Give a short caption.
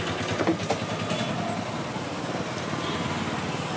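Steady street traffic rumble and din.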